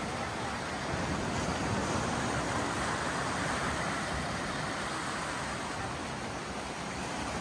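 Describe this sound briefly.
Sea waves washing against shoreline rocks, a steady rush that swells and eases.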